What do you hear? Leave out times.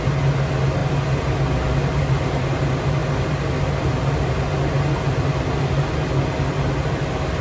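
Steady cockpit noise of a Boeing 737 in flight during descent: a constant rush of air over the airframe with a low drone and a faint steady whine.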